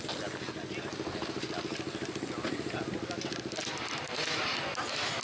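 A motorcycle engine running steadily with a fast, even beat, which gives way to people's voices and a few clicks near the end.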